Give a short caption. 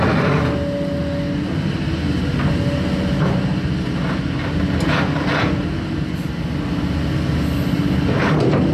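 2007 Sumitomo SH220LC-3 excavator's diesel engine running under hydraulic load, with a steady whine, as the upper structure slews round and the boom lifts.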